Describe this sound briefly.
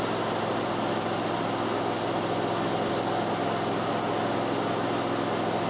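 Air compressor feeding a hopper texture spray gun runs steadily.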